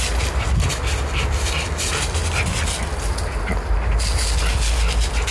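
An American Staffordshire terrier jumping at and tugging on a rope toy hung from a tree branch, its paws scuffing and rustling dry fallen leaves in many short scratchy bursts. There is a thump about half a second in, over a steady low rumble.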